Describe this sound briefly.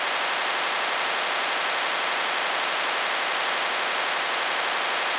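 Steady white-noise static hiss with no other sound: the track carries no recorded audio.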